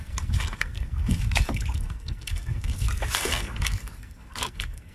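Small waves lapping and splashing against the hull of a small boat drifting on choppy sea, with short irregular splashes over a steady rumble of wind on the microphone.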